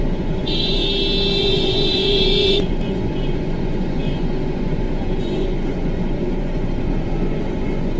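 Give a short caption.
Congested street traffic with a steady rumble of engines, cut by repeated vehicle horns.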